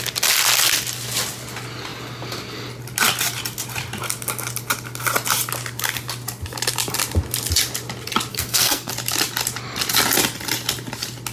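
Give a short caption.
Foil trading-card pack wrappers crinkling and rustling as a pack is pulled from the box and torn open.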